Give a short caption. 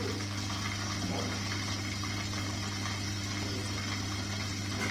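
Aquarium pump running: a steady low hum with a faint watery hiss.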